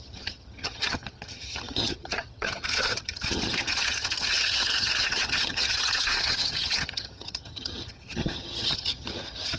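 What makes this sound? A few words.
booster pack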